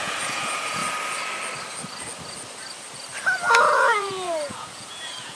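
Electric motor whine of a Traxxas Summit RC monster truck, fading over the first two seconds as the truck drives away. About halfway through, a high-pitched cry that falls in pitch, the loudest sound.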